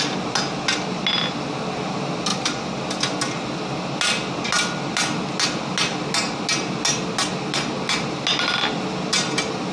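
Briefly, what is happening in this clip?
Blacksmith's hammer striking a red-hot bar on the anvil to bend the curve of a shepherd's hook.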